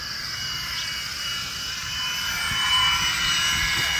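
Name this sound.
airplane engine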